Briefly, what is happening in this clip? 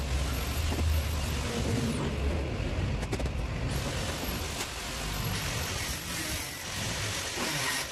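Steady workshop background noise with a run of sharp clicks and knocks from hand tools at a metal bench, including a cordless drill and a hand riveter.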